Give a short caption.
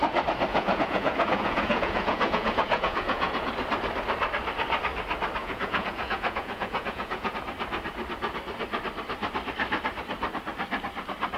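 Train of vintage wooden-bodied coaches rolling past behind a steam locomotive, its wheels clicking rapidly over the rail joints.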